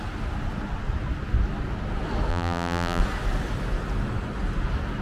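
Continuous low rumble of vehicle noise with an even hiss above it, steady throughout with no distinct events.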